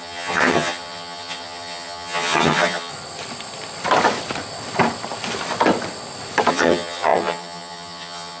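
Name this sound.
insects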